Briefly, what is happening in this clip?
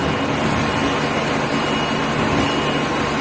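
Okuma LH-50NBD heavy-duty CNC lathe running, a steady machine hum and whir as its carriage feeds along the Z axis.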